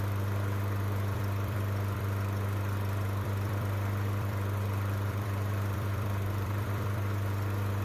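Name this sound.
lawn mower engine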